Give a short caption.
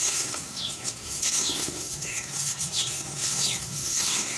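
Gritty grey lumps crumbled by hand into loose dry powder: a run of irregular crisp crunches and crackles, with the hiss of grit and powder pouring through the fingers.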